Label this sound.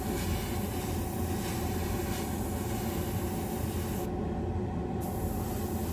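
airbrush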